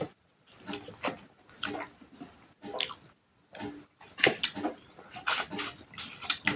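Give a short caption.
Eating sounds close up: wet chewing and lip smacks at an irregular pace.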